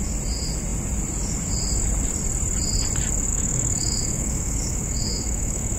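Crickets chirping in a steady high trill, with a second, lower chirp repeating about once a second.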